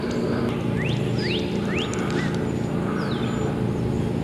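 A bird calling a few quick sweeping chirps about a second to two seconds in and once more a little after three seconds, over steady low background noise.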